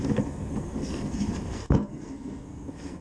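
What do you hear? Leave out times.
Stainless steel double sink's cut divider being bent down by hand.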